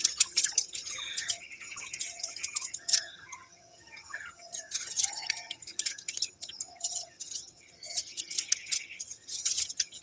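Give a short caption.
Nylon cast net rustling and crackling as small fish are picked out of its mesh by hand, with many short clicks. A chicken clucks now and then in the background.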